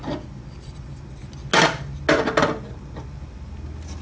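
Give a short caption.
Hinged glass front of a walnut display case being handled and shut.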